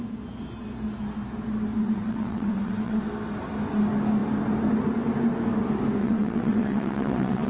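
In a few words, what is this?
ship machinery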